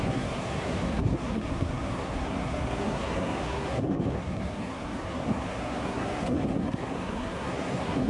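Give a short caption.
Pacific Ocean surf breaking and washing up a sandy beach, a steady rushing wash, with wind buffeting the microphone.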